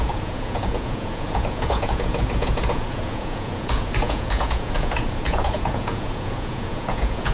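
Typing on a computer keyboard: irregular key clicks with short pauses, a few strikes louder than the rest around the middle.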